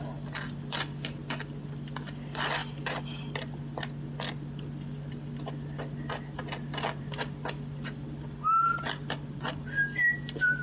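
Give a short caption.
A fork scraping butter over a toasted bagel in quick repeated strokes, over a steady low hum.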